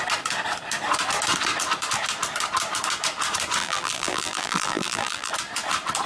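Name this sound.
dog claws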